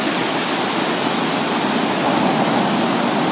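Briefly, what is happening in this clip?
Ocean surf: low waves breaking and washing up a flat sandy beach in a steady rush that swells and eases slowly.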